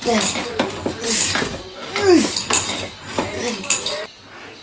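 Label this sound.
grunting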